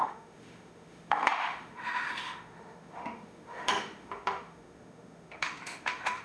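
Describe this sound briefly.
Small metal hardware (bolt, washer and lock nut) clinking and scraping against the steel stabilizer bracket of an indoor cycling bike as it is fitted by hand, in several short bouts of clicks and clatter with quiet gaps between.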